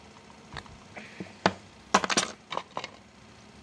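Hard plastic clicks and snaps as the cap of a glue pen is worked off by hand. One loud click comes about one and a half seconds in, a quick run of clicks just after two seconds, and more near the end.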